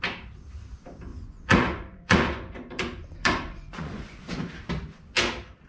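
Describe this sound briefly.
Ball-peen hammer tapping a small steel assembly: about a dozen light, irregularly spaced taps, each with a short metallic ring. The taps seat short lengths of TIG wire as spacers in a slot.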